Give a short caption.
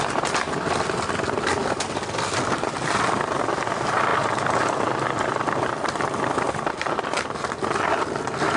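Skateboard wheels rolling over paved paths, a loud, steady, rough rumble.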